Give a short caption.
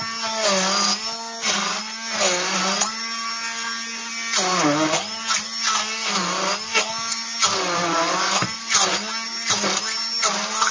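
Hand-held immersion (stick) blender running in a bowl of butter. Its motor hum sags in pitch and picks up again over and over as the blades bog down in the stiff butter.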